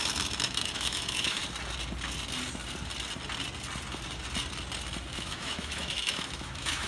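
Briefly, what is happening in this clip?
Shopping cart rolling over a hard store floor, its wheels and wire frame rattling, with steady footsteps and background store noise.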